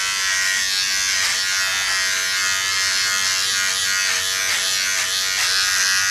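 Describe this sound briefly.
Braun All-in-One Trimmer 3 (MGK3220) cordless hair trimmer running steadily as it is passed over a closely cropped scalp, cutting the short hair.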